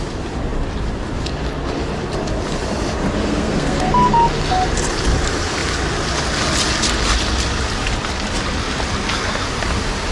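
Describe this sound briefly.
Wind buffeting the microphone: a steady, gusty low rumble with a few faint clicks.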